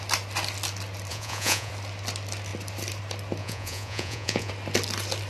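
Scissors picking and snipping at packing tape on a cardboard parcel: scattered faint clicks, scrapes and rustles of tape and cardboard.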